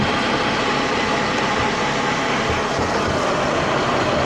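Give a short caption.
LAV III armoured vehicle's diesel engine running steadily, heard from inside the vehicle, with short sharp knocks now and then over it.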